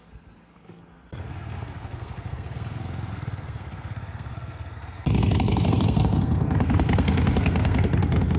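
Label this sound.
motorcycle engine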